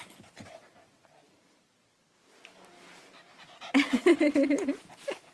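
Boston Terrier puppy whining and warbling in a loud burst lasting about a second, starting about four seconds in, after faint scuffling and a short quiet stretch.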